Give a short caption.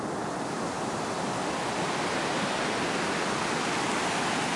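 White water rushing and splashing down a shallow cascade over rock slabs, a steady loud rush.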